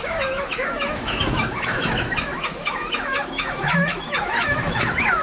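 Many caged birds chirping and calling at once: a dense chatter of rapid, short, high chirps with a few lower calls mixed in.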